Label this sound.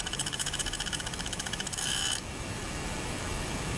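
film projector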